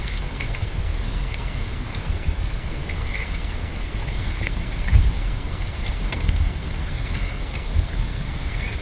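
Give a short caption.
Kayak paddle strokes dipping and dripping in calm water, over a steady low rumble.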